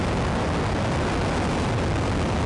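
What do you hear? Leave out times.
Dual-sport motorcycle riding at speed: loud, steady wind rush on the bike-mounted camera's microphone over the running engine.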